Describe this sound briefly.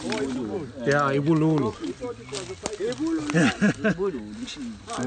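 Voices of several people talking, with a few sharp clicks among them.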